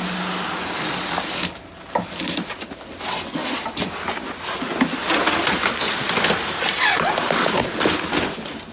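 Plastic packing wrap rustling and crinkling as it is pulled off and handled, with scattered small crackles.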